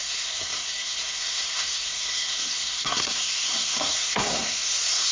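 Butter sizzling in a hot skillet, a steady hiss. A few light knocks come about halfway through, and sharper ones near the end.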